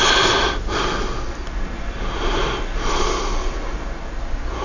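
A person breathing quietly through the nose: three slow breaths about two seconds apart, with a faint tick near the start.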